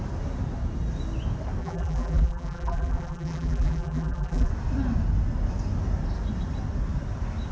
Soundscapes > Other
Âm Thanh Trưa Xung Quanh Đình Bình Phú - Sound around Đình Bình Phú
Sound around Đình Bình Phú. Record use iPhone 7 Plus smart phone 2025.10.14 14:55
nature, noon, environment